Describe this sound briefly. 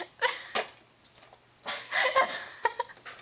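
A toddler's short grunts and vocal sounds while straining to climb onto a plastic ride-on toy.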